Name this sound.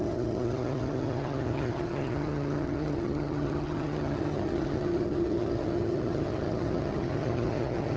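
dirt bike engine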